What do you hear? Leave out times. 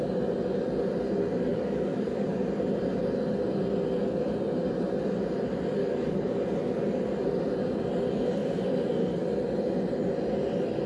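Forge running with a steady, unbroken rushing noise while a knife blade heats inside it for annealing.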